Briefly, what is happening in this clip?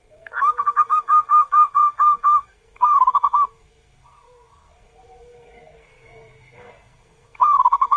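Zebra dove (perkutut) singing.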